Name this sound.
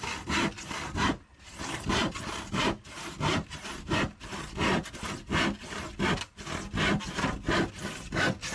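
handsaw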